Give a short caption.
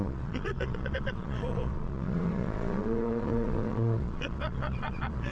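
Tuned Mk7 VW Golf GTI's turbocharged 2.0-litre four-cylinder, heard from inside the cabin under hard acceleration. It revs up again and again, its pitch dropping sharply at each upshift.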